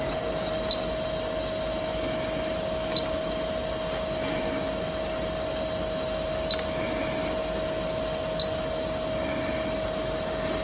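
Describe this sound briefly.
Short high beeps from the Viessmann Vitodens 200 boiler's touchscreen control panel as it is tapped through its menus, six in all at uneven intervals, over a steady hum.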